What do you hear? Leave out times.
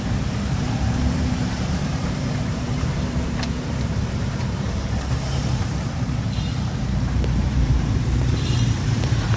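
Engine and road noise of a moving vehicle heard from inside its cab: a steady low drone whose pitch shifts as it speeds up and slows in town traffic.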